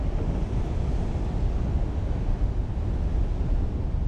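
Steady wind noise rumbling over the microphone, mixed with the wash of breaking surf.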